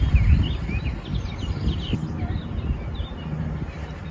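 Small birds chirping and twittering in quick short calls throughout, over a low outdoor rumble that is loudest about half a second in.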